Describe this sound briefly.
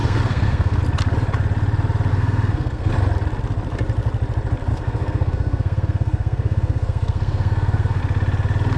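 Yamaha motorcycle engine running steadily as the bike is ridden slowly at about 15 km/h, a low, evenly pulsing exhaust note.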